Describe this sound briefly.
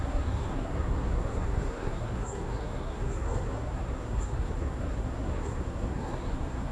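Small birds calling at a distance: scattered short high chips and quick falling whistled notes, over a steady background hiss and low rumble.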